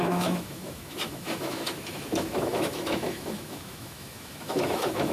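A woman's brief, steady closed-mouth hum at the start, then soft rustling and small clicks of a doll being shifted in her arms.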